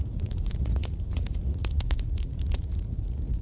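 Burning wood logs crackling in a fireplace: irregular sharp pops and snaps, several a second, over a steady low rumble of the flames.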